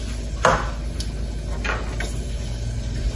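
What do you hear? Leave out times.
Kitchenware clinking and knocking.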